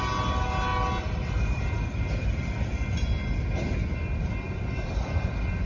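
Union Pacific freight cars rolling past with a steady rumble, and a short chorded blast on the locomotive's horn for about the first second. A few wheel clicks come later.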